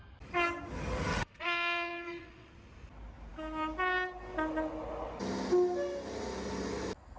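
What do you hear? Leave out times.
British passenger trains' two-tone horns sounding more than a dozen short blasts in quick succession, each a single note or a high-low pair. Between some blasts comes the rush of a train passing at speed.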